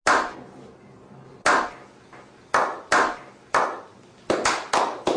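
About a dozen sharp, loud knocks, spaced a second or so apart at first and then coming in a quick run near the end.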